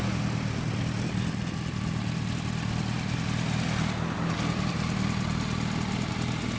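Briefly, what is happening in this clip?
Several motorcycle engines idling together, among them a 2005 Yamaha YZF-R1's inline-four through a Bright Logic aftermarket exhaust, with a steady low note.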